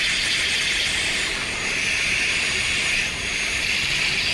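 Steady shortwave static hiss from a regenerative receiver's small speaker as its front-panel knobs are turned, with no clear station.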